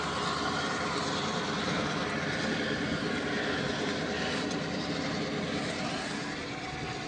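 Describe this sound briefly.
Inside-the-cabin sound of a 2013 Mercedes-Benz SL63 AMG on the move: its twin-turbo 5.5-litre V8 running steadily under road and tyre noise.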